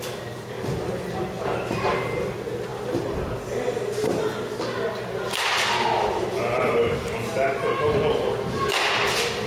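Baseball bat hitting balls twice, two sharp cracks about five seconds in and near the end, each ringing briefly in a large indoor hall. Fainter knocks come earlier, with distant voices underneath.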